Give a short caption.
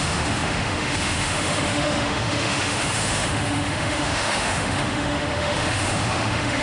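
Double-stack intermodal freight train, container-laden well cars rolling past at speed: a loud, steady rumble and clatter of steel wheels on rail.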